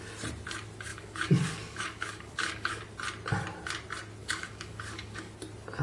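Chrome washbasin drain trap being taken apart by hand: a run of small metal clicks and scrapes as the slip nut and fittings are twisted loose and slid off the pipe.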